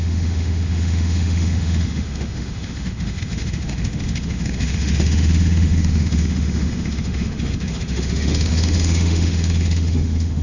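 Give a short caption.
Light tow plane's piston engine running as it taxis up to a glider for an aerotow launch.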